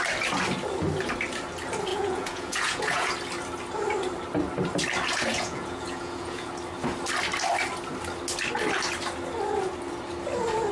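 Water sloshing and splashing in a bathtub as a wet puppy is lathered and rinsed by hand, in irregular splashes every second or two.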